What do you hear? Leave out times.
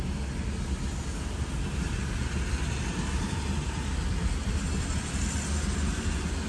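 Steady low rumble of a car driving through city traffic, engine and tyre noise.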